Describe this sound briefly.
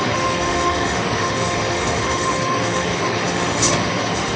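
A hydraulic metal-chip briquetting press running.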